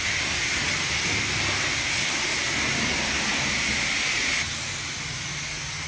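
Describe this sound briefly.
Self-serve car wash high-pressure wand spraying water with a steady hiss.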